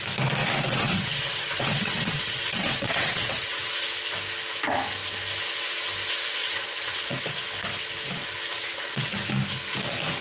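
Sliced bitter melon frying in an uncovered enamel pot, a steady sizzle, with short knocks and clatter of handling on and around the pot, loudest about half a second in and again about four and a half seconds in.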